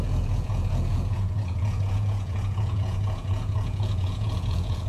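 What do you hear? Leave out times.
A 1968 Dodge Charger's V8 running steadily, still warming from a cold start, heard in a concrete garage.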